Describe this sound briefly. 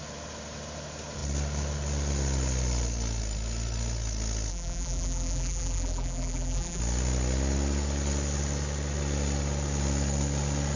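Mahindra 575 DI tractor's four-cylinder diesel engine working under the load of a heavily loaded sugarcane trolley.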